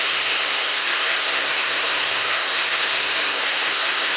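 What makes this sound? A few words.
power tool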